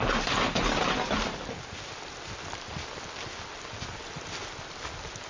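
Quick, loud jogging footsteps, about three a second, that stop suddenly about a second in. After that, a faint outdoor background with a few soft footfalls of snowshoes in snow.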